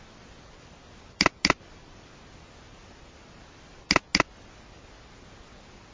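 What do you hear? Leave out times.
Computer mouse clicks: a single click.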